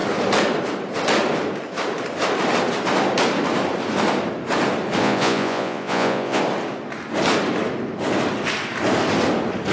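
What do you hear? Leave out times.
Sustained small-arms gunfire: a dense run of rapid shots and automatic bursts.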